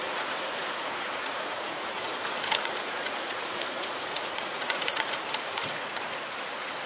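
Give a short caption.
Steady rain falling, an even hiss with scattered louder drops striking.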